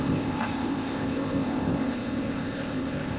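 JCB 3DX backhoe loader's four-cylinder diesel engine running steadily under load as the backhoe arm digs and lifts a bucket of soil, with a thin steady whine over the engine drone. A short sharp knock near the end.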